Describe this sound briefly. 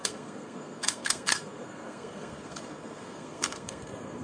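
Sharp clicks and taps of hard plastic candy containers being handled, one at a time and in quick runs of two or three, over a steady low hiss.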